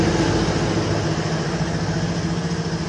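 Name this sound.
passenger train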